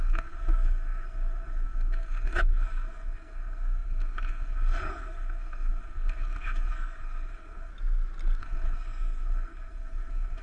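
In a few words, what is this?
paddling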